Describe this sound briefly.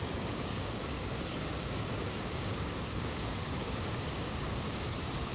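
Water pouring over a broad, curved dam spillway wall and crashing into the pool below: a loud, steady rush of falling water.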